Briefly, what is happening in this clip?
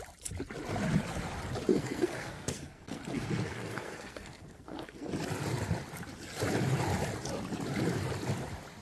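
Kayak pushing through a floating mat of debris.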